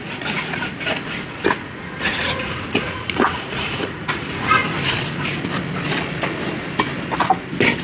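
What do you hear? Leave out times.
Irregular light clicks and knocks from hand work on a wet cement planter, over a steady low background noise.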